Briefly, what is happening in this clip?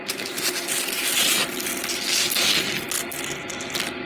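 A hand picking up and gathering a long gold-tone chain necklace strung with faux pearls and acrylic crystals. The chains and beads rustle and slide against a textured cloth.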